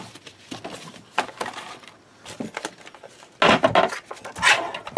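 Paper handled and shuffled with soft rustles and light clicks, then a plastic Fiskars paper trimmer knocks and clacks several times as it is set down and positioned on the cutting mat, about three and a half and four and a half seconds in.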